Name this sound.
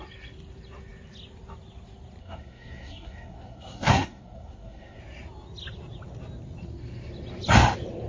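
horse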